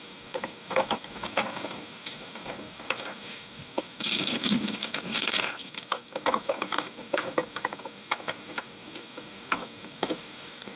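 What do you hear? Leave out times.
Small plastic toy pieces, the playset's oil drums and traffic cones, clicking and knocking as they are handled and set down on a wooden floor. Scattered light clicks.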